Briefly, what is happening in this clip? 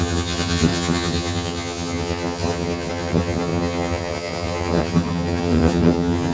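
Narrow-gauge steam railway coach running along the line, heard from its open end platform.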